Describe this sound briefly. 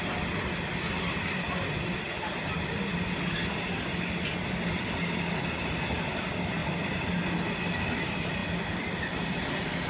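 Container flat wagons of a freight train rolling past at steady speed: continuous wheel rumble with a clickety-clack over the rail joints and a steady low hum underneath.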